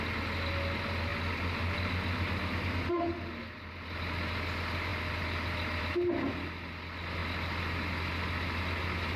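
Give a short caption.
Heavy diesel truck engine of a Mercedes-Benz Actros hook-lift running steadily under load, driving the hydraulic hook arm as it pulls a roll-off container up onto the truck bed.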